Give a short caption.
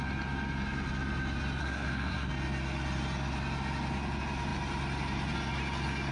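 Kubota DC-35 combine harvester's diesel engine running steadily under load, with its mechanical clatter and hiss.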